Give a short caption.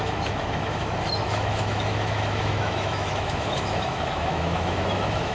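Heavy diesel engines of a Caterpillar articulated dump truck and a water tanker truck running close by, the low engine note stepping up and down as the dump body is worked.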